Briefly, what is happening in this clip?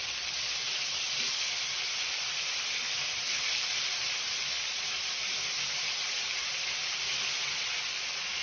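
Marinated chicken pieces sizzling in hot oil in a kadai: a loud, steady hiss that starts and stops suddenly.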